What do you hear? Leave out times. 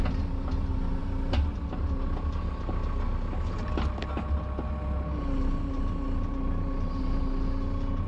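Cat 305.5E2 mini excavator's diesel engine running with the hydraulics working as the boom and stick move, the engine note shifting pitch a few times with the load.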